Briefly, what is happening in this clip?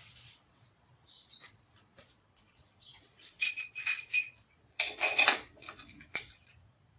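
Scattered light metallic clicks and clinks from a Harbor Freight 1,000-pound steel engine stand being handled at its mounting head and locking pin.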